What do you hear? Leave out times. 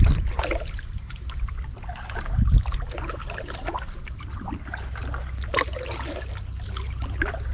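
Kayak paddle strokes splashing and dripping water.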